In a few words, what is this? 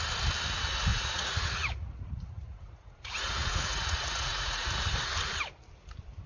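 drill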